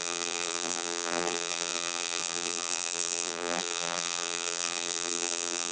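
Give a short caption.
Wood lathe running while a turning tool cuts into a hard oak blank: a steady motor hum under the dense hiss and scrape of the cut.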